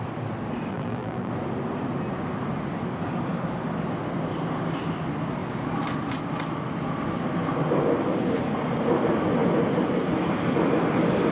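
Two electric trains running past, a Docklands Light Railway train and an Elizabeth line Class 345, with steady running noise growing louder from about seven seconds in as they draw near. A few sharp clicks come about six seconds in.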